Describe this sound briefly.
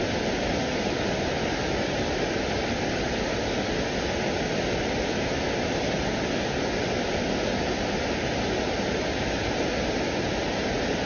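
Steady, unchanging hiss of white noise, played to soothe a crying baby to sleep.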